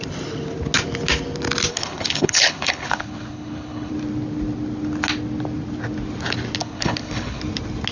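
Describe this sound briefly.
Half-dollar coin rolls being unwrapped and handled: paper wrappers tearing and crinkling.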